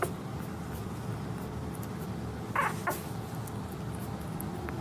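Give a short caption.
Three-week-old Pomeranian puppy giving short, high squeaks: a single brief one.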